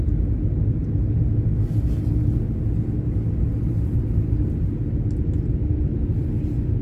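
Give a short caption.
Steady low rumble of tyre and road noise inside a car's cabin as it drives on a snow-covered highway, with a faint steady hum and a few brief faint ticks.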